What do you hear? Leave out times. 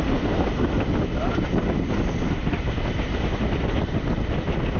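Motorcycle engine running at a steady cruising speed, with wind rushing over the helmet-mounted or action-camera microphone.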